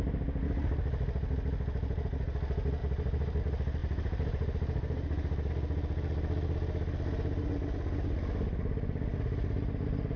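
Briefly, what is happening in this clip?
Suzuki SV650's V-twin engine running at low speed through an aftermarket Laser exhaust, with wind rushing over the helmet-mounted microphone.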